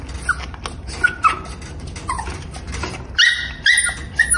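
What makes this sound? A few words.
puppy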